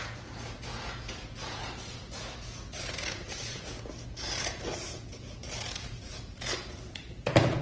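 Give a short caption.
Scissors cutting through a folded sheet of paper.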